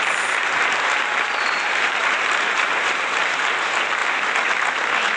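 Audience applause, steady and continuous, greeting a guest's entrance.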